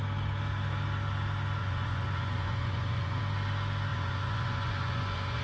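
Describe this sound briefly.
Vacuum pump running steadily under a resin-infusion bag, giving a constant low hum.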